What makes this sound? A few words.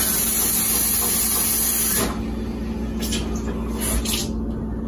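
water tap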